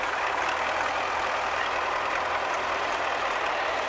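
Diesel engines of MTZ-80 tractors running steadily, one of them working its front loader to lift a round hay bale.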